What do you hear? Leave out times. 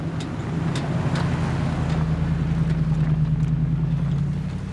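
Toyota 4Runner driving a dirt trail.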